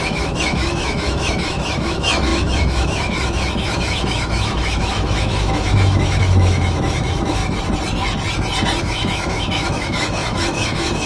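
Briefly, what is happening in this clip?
Worn DMT diamond sharpening plate rubbed back and forth over the steel bevel of a hewing hatchet: a steady scraping of quick strokes, without pause. It is honing the bevel with a plate that is finer than the coarse stones before it.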